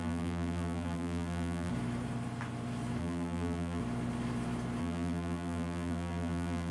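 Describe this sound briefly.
A steady low mechanical hum made of several fixed tones, unchanging throughout, with a few faint clicks over it.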